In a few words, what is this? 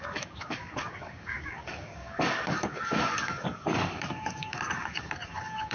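spoon stirring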